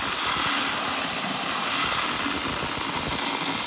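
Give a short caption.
Dry ice blasting nozzle firing compressed air and dry ice pellets against wooden floor joists, stripping the grime.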